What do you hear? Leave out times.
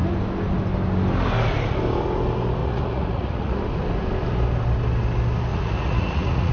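City street traffic: motor vehicle engines running and passing.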